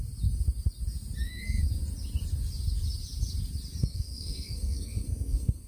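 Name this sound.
eagle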